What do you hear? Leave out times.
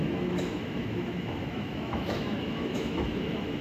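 Greater Anglia electric multiple unit running slowly through the platform under the station roof, its wheels clicking over rail joints.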